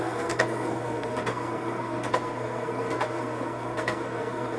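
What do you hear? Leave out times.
Pen plotter drawing a grid: its motors whine steadily as the pen and paper move, with sharp clicks of the pen lifting and dropping.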